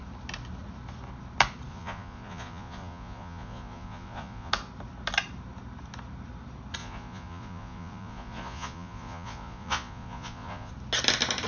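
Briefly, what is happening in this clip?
Scattered light clicks and taps of a small screwdriver on the plastic case as the memory door on the underside of an HP Pavilion dv7 laptop is fastened back down.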